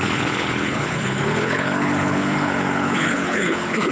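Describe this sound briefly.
A 4x4 off-road vehicle's engine revving hard under load as it wades through deep mud and water.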